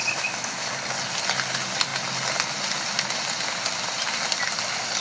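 Steady crackling hiss peppered with faint clicks, a background ambience bed. A short high note slides down near the end.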